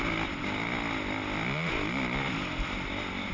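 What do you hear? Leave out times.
An off-road racing vehicle's engine revving up and down repeatedly under hard throttle.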